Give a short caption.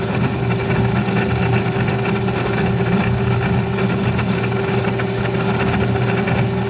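Metal lathe running steadily, its chuck spinning with a steady hum and whine from the motor and gearing, while a tool cuts a steel bushing.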